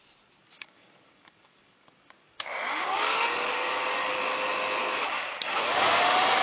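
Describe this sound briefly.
Scattered clicks and handling knocks.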